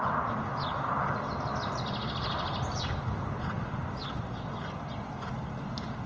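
Hoofbeats of a bay horse cantering on grass, under birds chirping: short falling chirps throughout and a brief rapid trill about two seconds in.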